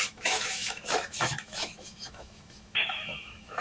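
Paper and plastic being handled: a printed card rustling as it is slid into a clear plastic binder envelope, in several short rustles, with a brief sliding sound about three seconds in.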